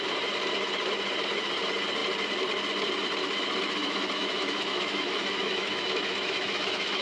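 Small electric kitchen grater or shredder motor running steadily while cutting carrots: a continuous hum with a steady whine over it.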